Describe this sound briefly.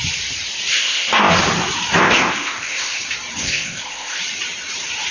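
Footsteps and scuffing of people walking down a hallway, over a steady hiss from the phone's microphone.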